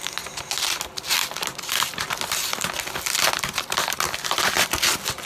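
A yellow padded paper envelope being torn open by hand: a rapid run of ripping and crinkling that starts about a second in and keeps going.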